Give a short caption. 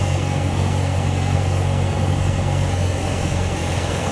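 Single-engine Piper PA-28 Cherokee's piston engine and propeller droning steadily, heard inside the cabin with a steady rush of air, while the aircraft is on final approach.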